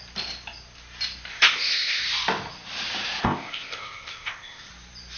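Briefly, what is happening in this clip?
Rustling, scraping and short knocks of things being handled at a wooden dresser.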